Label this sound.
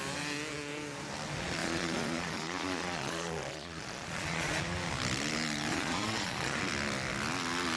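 dirt bike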